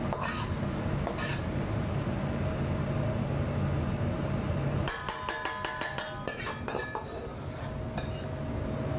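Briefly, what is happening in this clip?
Fried chicken pieces sizzling in boiling sauce in a hot pan, tossed and stirred with a metal utensil that scrapes and clicks against the pan, over a steady low hum.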